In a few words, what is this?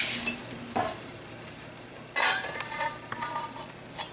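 whisk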